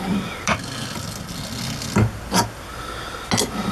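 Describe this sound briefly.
A 5/8 UNF tap cutting a thread into a cast-iron hand wheel's hub by hand, the lathe chuck turned in short pulls with a large adjustable wrench. Low scraping with irregular sharp clicks and creaks.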